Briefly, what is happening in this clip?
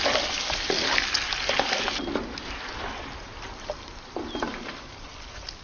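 Lamb pieces sizzling as they fry in a hot pot.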